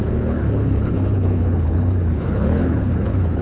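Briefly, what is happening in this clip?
Engine of a 4x4 race quad running hard under load, its revs rising and falling with the throttle over rough ground.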